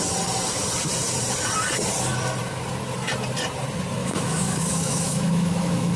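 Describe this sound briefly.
Straw hand broom sweeping a wooden beehive floor board, its bristles rasping over the wood in repeated strokes, with a steady low hum of Asian honey bees (Apis cerana) underneath.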